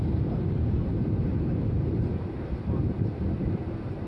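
Cabin noise of a Wizz Air Airbus A320-family airliner on approach, heard from a window seat beside the wing engine: a steady low rumble of jet engine and rushing air, easing slightly in level about halfway through.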